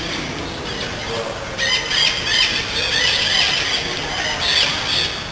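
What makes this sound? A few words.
bird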